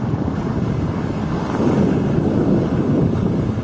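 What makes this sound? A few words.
wind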